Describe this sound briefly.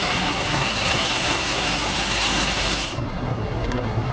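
Motor vehicle on the move: engine and road noise.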